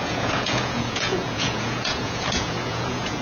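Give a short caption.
Kittens play-fighting: faint, irregular light taps and clicks of their paws and claws, about a dozen, unevenly spaced.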